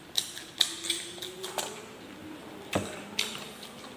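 Mouth sounds of a man eating rice and roast pork by hand: scattered soft clicks and smacks of chewing and lips, about seven separate ticks spread over a few seconds.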